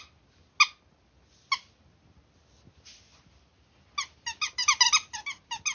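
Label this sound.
squeaky toy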